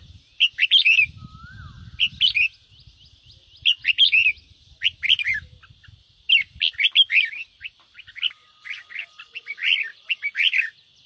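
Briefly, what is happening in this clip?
Red-whiskered bulbul giving its excited chattering 'ché' calls: quick, irregular runs of short chirps, one after another with brief gaps.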